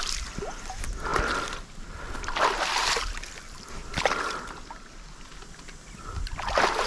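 Creek water scooped up and splashed out of a vinyl fish brag mat several times, wetting the mat. The splashes come in separate bursts about a second and a half apart, with the longest near the end.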